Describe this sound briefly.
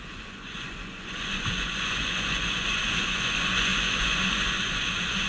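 Motorcycle engine running at road speed, with wind and road noise.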